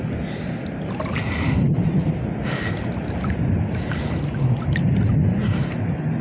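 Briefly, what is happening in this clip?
Water sloshing and lapping against a camera held at the surface by a swimmer, with a few brief splashes.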